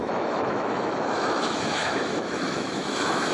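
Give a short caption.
Jet engines of Airbus airliners running on the runway, a loud steady roar.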